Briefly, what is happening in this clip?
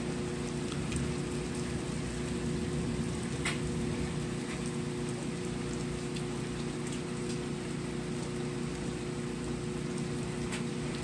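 Steady rain falling, with single drops ticking sharply now and then, over a constant low hum.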